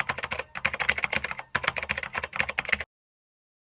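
Rapid typing on a computer keyboard: a quick run of keystroke clicks lasting about three seconds, broken by two short pauses, then stopping, used as the sound of on-screen text being typed out.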